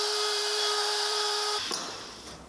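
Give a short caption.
DeWalt compact router running at full speed with a steady high whine as it cuts into wood.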